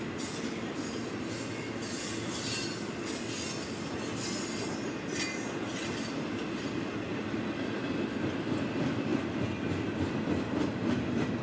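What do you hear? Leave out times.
Double-stack intermodal freight train rolling past at speed: a steady rumble and clatter of well-car wheels on the rails.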